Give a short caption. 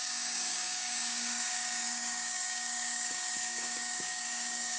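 Router with a 1/4-inch cutter milling into an aluminum plate, a loud steady whine.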